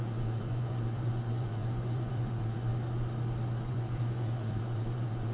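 A steady low hum with a faint hiss over it, unchanging throughout.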